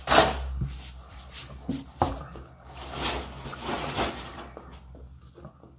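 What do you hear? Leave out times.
Cardboard fast-food boxes and paper packaging being handled on a table.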